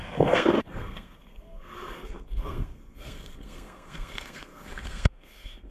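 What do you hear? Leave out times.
Wind rushing over the microphone of a selfie-stick camera and a snowboard sliding through deep powder snow, in loud rushing surges that rise and fall with the riding.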